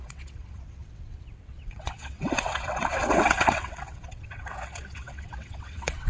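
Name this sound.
fish splash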